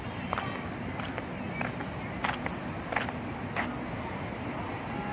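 Footsteps of someone walking at an easy pace, soft ticks about every two thirds of a second, over steady outdoor background noise with faint distant voices. The steps fade out about four seconds in.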